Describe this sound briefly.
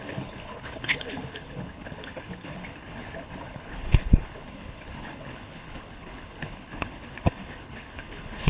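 Scuba diver breathing underwater through a regulator.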